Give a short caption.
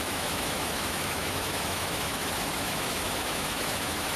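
Heavy rain pouring down in a steady, unbroken hiss, splashing onto standing water and pavement.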